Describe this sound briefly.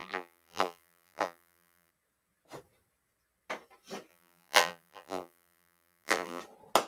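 Hockey sticks striking a hard hockey ball as it is passed back and forth.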